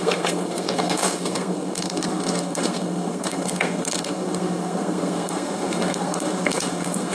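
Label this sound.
ratchet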